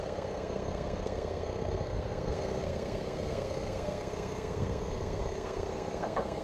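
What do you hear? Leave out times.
An engine running steadily at a constant speed, with a few light metallic clicks over it.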